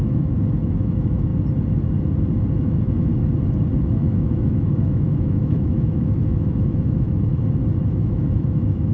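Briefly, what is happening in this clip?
Cabin noise of a Boeing 737 MAX 8 climbing after takeoff, heard from a seat over the wing: the CFM LEAP-1B engines at climb power and the rushing airflow make a loud, steady deep rumble, with a steady hum above it.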